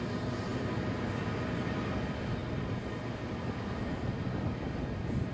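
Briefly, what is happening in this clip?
Wind buffeting the camera's microphone while walking: a steady, gusting low rumble.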